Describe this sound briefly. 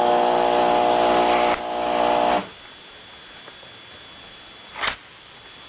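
Saeco Talea super-automatic espresso machine brewing an espresso.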